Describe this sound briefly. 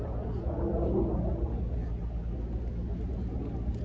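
A steady low engine hum that holds one pitch throughout.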